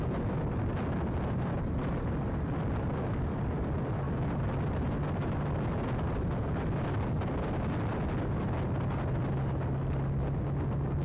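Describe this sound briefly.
Heavy wind buffeting the microphone of a camera mounted on a moving electric scooter, loud and steady.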